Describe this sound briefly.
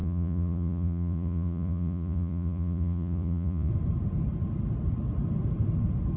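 Cabin noise of a Boeing 737-800 on final approach: a steady rumble of CFM56 jet engines and airflow with a faint steady tone.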